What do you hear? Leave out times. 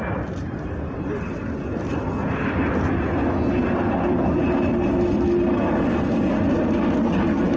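Loud, steady jet engine noise from F-4 Phantom II fighters flying past, from their twin J79 turbojets.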